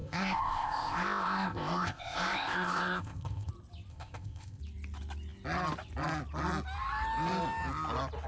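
A flock of domestic geese honking, many short honks overlapping, with a lull of about two seconds near the middle before the honking picks up again.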